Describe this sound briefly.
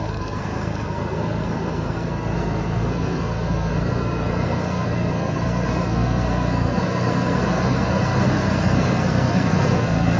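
Heavy truck engine running steadily.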